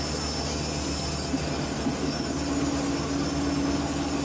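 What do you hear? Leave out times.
Diesel engines of a PC120 hydraulic excavator and a concrete mixer truck running steadily, heard from inside the excavator cab while concrete is loaded into the bucket.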